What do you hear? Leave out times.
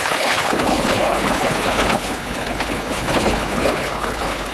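Off-road vehicle driving along a grassy dirt forest track: steady tyre and road noise with scattered knocks and rattles.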